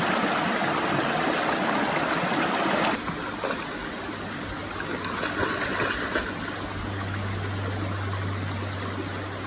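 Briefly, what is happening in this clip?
Shallow creek water running and trickling over rocks as a steady rushing wash.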